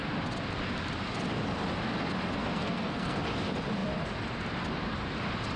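New York New York funfair ride in motion, heard from on board: a loud, steady rumble with wind buffeting the microphone.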